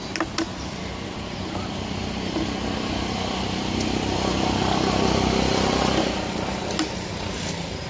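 A motorbike engine running, growing louder to about five and a half seconds in and then easing off. A few sharp plastic clicks come from a young macaque biting and twisting the cap of a plastic water bottle, twice just after the start and once about six and a half seconds in.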